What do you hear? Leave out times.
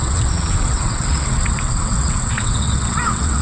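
Cat eating wet food from a metal tray right at the microphone, with scattered soft licking and chewing clicks, over a steady low rumble and a steady high whine.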